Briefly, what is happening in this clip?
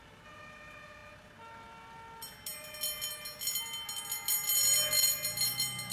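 Vintage fire engines sounding their sirens as they drive past.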